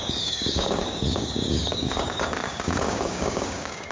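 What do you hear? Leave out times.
Consumer fireworks firing in a barrage: rapid cracks and bangs of bursting shots and crackling stars.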